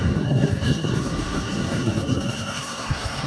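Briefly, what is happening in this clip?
Align T-REX 600 nitro RC helicopter in flight: its two-stroke glow engine and rotors whining, the pitch sliding up and down as it manoeuvres.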